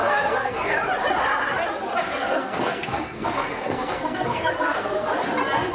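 Several people talking at once: overlapping chatter that echoes in a large room.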